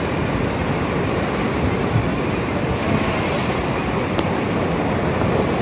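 Ocean surf washing and breaking against a rock shelf, a steady rushing noise, with wind rumbling on the microphone.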